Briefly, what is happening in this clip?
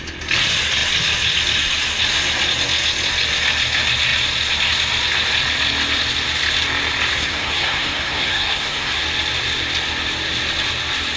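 Tractor-mounted wood chipper running and grinding up leafy branches fed into its hopper.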